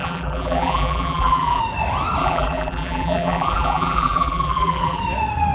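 A siren sounding: its wail rises sharply three times, then slowly falls away in one long downward glide.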